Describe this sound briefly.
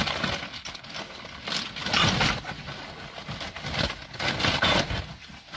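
Plastic rubbish bags rustling and crinkling in irregular bursts as gloved hands rummage through them, with occasional knocks and scrapes of items being moved.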